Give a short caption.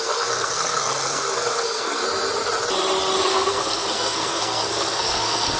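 Angle grinder running steadily with a wire cup brush that scrubs along a square steel tube, stripping rust and scale: a dense metallic hiss over the motor's whine, which wavers in pitch. The sound changes abruptly a few times.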